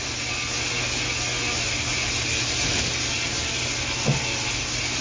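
Food sizzling on a hot flat-top griddle, a steady hiss, with a single knock about four seconds in.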